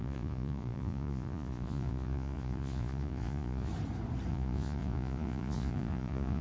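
NJ Transit MultiLevel double-deck passenger train rolling past along the platform: a steady low rumble of steel wheels on rail, with faint short ticks scattered through it.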